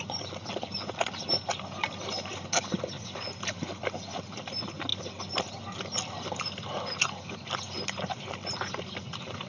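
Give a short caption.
Close-miked eating sounds: people chewing and slurping saucy stir-fried pork, with wooden chopsticks clicking irregularly against stainless steel bowls.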